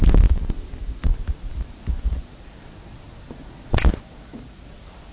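Soft low thumps and bumps of kittens wrestling on a cushioned couch, loudest in a quick cluster at the start, with one sharper knock about four seconds in.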